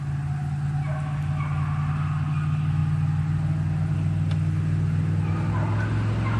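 A vehicle engine running steadily with a low hum, slowly growing louder.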